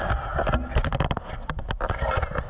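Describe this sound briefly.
Wind buffeting the microphone and road noise from riding in the open back of a moving vehicle, a heavy low rumble with scattered knocks and faint voices.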